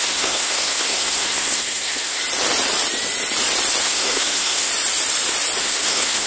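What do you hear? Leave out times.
Handheld electric angle grinder with an abrasive cut-off disc cutting notches into a steel plate: a steady, loud hissing screech of disc on metal.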